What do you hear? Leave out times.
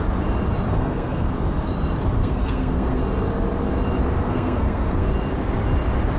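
Road traffic passing beside a moving bicycle, under a steady rumble of wind buffeting the camera microphone.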